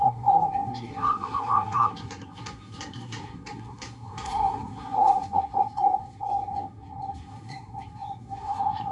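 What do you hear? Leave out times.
Zebra doves (perkutut) cooing in an aviary.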